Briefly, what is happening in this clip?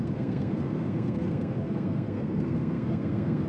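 Steady cabin noise inside a Boeing 737-800 on approach: the rumble of its CFM56 jet engines and the rush of air past the fuselage, heard from a window seat over the wing.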